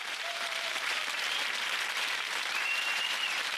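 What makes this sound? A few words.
audience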